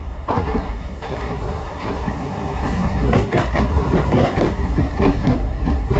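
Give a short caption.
Hiroshima Electric Railway (Hiroden) tram running into a station platform, its wheels clacking over the rail joints in a quick, uneven run of knocks over a steady rumble.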